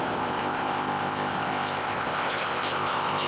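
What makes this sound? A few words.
truck engine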